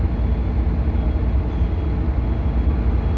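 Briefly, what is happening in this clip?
Steady low rumble of engines running during ferry cargo handling.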